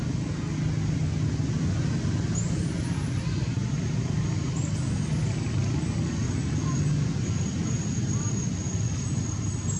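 Steady low rumble of outdoor background noise, with a faint thin high tone joining about five and a half seconds in.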